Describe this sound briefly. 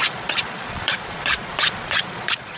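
A steady outdoor hiss.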